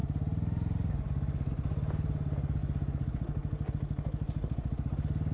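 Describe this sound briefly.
Bajaj Pulsar NS160 BS6's single-cylinder engine running at low revs in a fast, even putter, the revs rising and falling a little.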